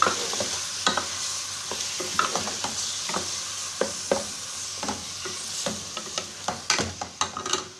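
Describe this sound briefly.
Raw chicken pieces going into hot oil and sautéed onion in an aluminium pot, sizzling loudly as they are stirred with a wooden spatula, which knocks and scrapes against the pot.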